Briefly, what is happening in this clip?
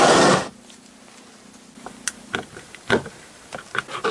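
Rust being stripped from a steel part with a power abrasive: three long spells of dense, finely pulsing hissing noise.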